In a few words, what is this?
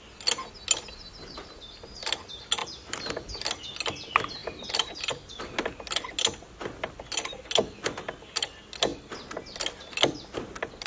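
knocking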